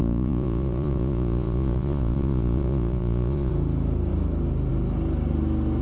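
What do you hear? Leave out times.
Suzuki V-Strom 650's V-twin engine running as the motorcycle is ridden, its note rising and falling again and again with the throttle and gear changes through a series of bends.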